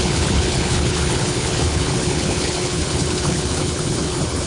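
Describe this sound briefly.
1960 Kelvinator top-load washer spinning up: the basket speeds up and water rushes and sprays off the load, over a steady motor hum.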